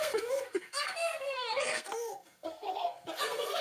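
Baby laughing in repeated short belly-laugh bursts, with a brief knock about a third of a second in.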